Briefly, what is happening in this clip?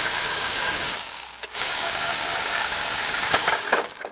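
Cordless electric ratchet running in two bursts.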